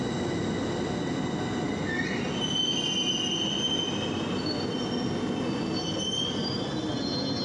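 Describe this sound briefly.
CAF metro train rolling slowly into a station, with a steady rumble and a high metallic squeal.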